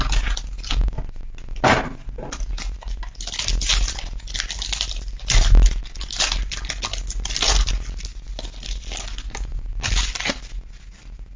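A 2021 Topps Inception card box being torn open, then its foil pack crinkled and ripped apart. The rustling comes in bursts, with sharp loud rips about one and a half seconds in and again about five seconds in.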